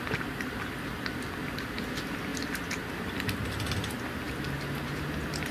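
A cat eating a jelly treat with shredded chicken breast from a dish: quick, irregular wet clicks and smacks of chewing and licking.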